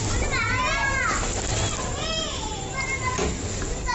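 A young child's voice, faint and distant, calling out in two short high-pitched phrases over quiet room tone, with a faint click near the end.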